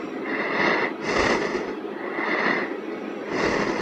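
A man's breathing close to the microphone, faint and regular, with a soft noisy breath about once a second.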